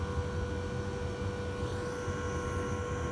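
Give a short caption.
Multi-jet gas ring burner running steadily in a clay pit furnace while it heats a steel blade: a steady hum with a low rumble and hiss.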